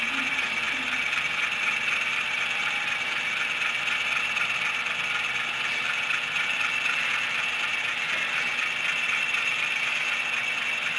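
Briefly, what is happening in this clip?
HO-scale model freight train rolling along the layout track: a steady rattle of small metal wheels on rail, with a constant high whine, and a few faint clicks as the cars cross rail joints and turnouts.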